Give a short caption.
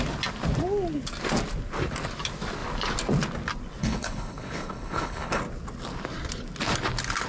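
Footsteps on a gravel road with scattered knocks and clatter of boots and gear on a metal truck bed; no gunfire.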